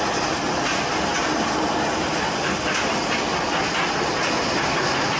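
Steel floorless roller coaster train running along the track overhead: a steady loud rush of wheel noise with scattered sharp clacks.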